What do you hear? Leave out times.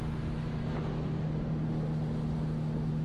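A 50 hp outboard motor running steadily at speed, a constant drone over a rush of wind and water as the boat planes.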